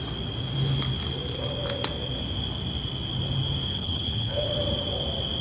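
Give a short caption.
A night insect, a cricket, trilling in one steady, unbroken high-pitched tone. Faint low sounds come and go beneath it.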